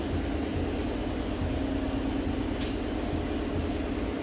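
A steady engine drone runs throughout. About three seconds in, a stick strikes a heap of dry pulse plants in a single faint thwack as the pods are beaten for threshing.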